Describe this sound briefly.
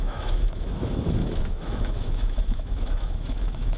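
Wind buffeting the microphone over the rumble of mountain bike tyres on a dirt trail, with rattling and short knocks from the bike over bumps.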